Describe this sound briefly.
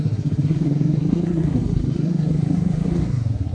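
A motorcycle engine running steadily under way, heard close up.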